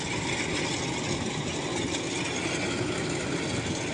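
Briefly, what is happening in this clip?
Tracked rice combine harvester's diesel engine running steadily as the machine crawls down into the paddy.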